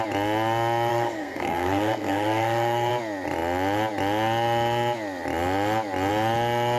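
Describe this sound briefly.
Tecogold two-stroke petrol chainsaw ripping lengthwise through a waru (sea hibiscus) log. The engine runs loud and continuous.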